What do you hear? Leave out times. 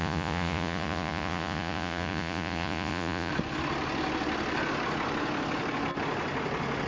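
2016 Ram 3500's 6.7-litre Cummins turbo diesel idling steadily.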